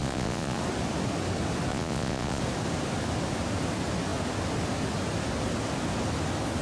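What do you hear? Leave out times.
Loud, steady roar of flood-swollen river water crashing over rocky falls and rapids.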